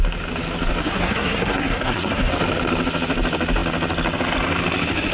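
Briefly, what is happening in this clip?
Helicopter flying overhead, a steady drone of rotor and engine.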